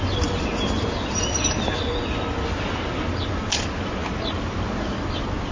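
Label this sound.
hand tool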